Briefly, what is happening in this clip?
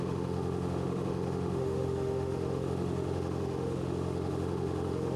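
Cold start of an Audi S3 8L's 1.8-litre turbocharged four-cylinder through a catless 76 mm exhaust with a single Simons muffler.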